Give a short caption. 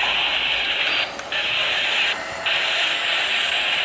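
Static hiss from a railroad radio scanner.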